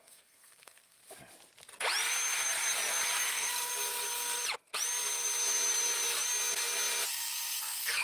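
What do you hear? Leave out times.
Cordless drill spinning a worn 3M Scotch-Brite abrasive wheel against a rusty steel exhaust pipe, a steady high whine with the scrubbing of the pad, cleaning the pipe for a band clamp. The drill runs in bursts, spinning up each time.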